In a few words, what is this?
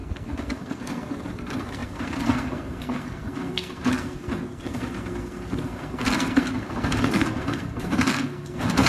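footsteps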